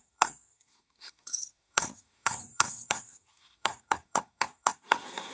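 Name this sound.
hammer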